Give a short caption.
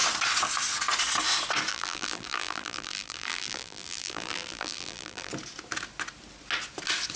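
A sheet of white paper rustling and crackling as hands slide it and crease it into folds, with sharp crisp clicks as creases are pressed down.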